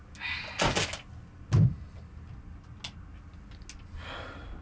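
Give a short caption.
Small handling sounds at a desk in a small room: light clicks and taps.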